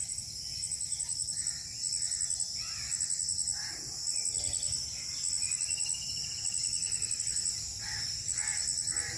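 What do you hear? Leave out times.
High-pitched insect chirring, pulsing steadily throughout, with groups of harsh animal calls now and then and a constant low rumble underneath.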